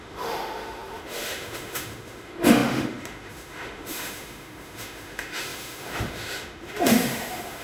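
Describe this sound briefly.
Strongman lifting a 205 kg atlas stone: heavy breaths and strained grunts during the lift.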